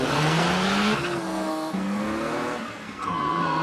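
Car engines revving hard through gear changes, their pitch climbing, dropping back and climbing again, with tyres squealing near the end during a car chase between a Peugeot 406 and a BMW 5 Series sedan.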